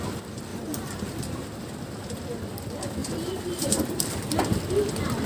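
Low crackle of a wood fire burning under a lidded frying pan, with a few sharp pops about four seconds in. A dove coos faintly in the background, and a rooster starts to crow right at the end.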